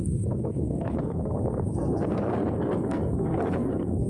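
Wind buffeting the phone's microphone: a loud, steady low rumble.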